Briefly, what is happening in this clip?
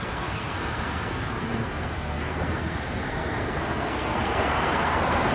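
Cars driving slowly past on a street.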